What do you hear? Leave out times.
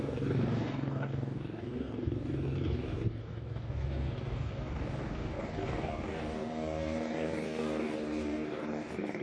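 Small motorcycles passing one after another on a narrow lane, each engine note rising and falling in pitch as it goes by.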